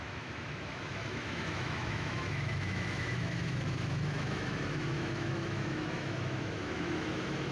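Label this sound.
rumble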